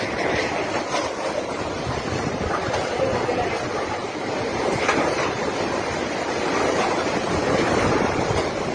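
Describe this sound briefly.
Typhoon wind and driving rain: a loud, continuous rush that surges and eases with the gusts, with wind buffeting the microphone.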